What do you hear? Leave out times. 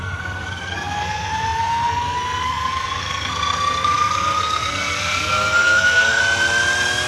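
A motor or engine spinning up: one whine that climbs slowly and steadily in pitch and grows louder.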